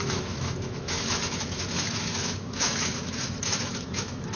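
Aluminium foil crinkling in irregular bursts as hands press and crimp it over the rim of a dish.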